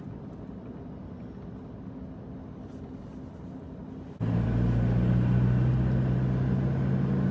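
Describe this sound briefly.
Car driving, heard from inside the cabin: a steady low engine hum over road noise.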